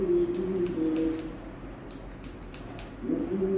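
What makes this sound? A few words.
scissors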